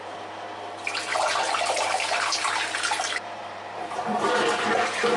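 A toilet flushing: a rush of water a little over half a second in, then a second gurgling surge of water that stops abruptly near the end.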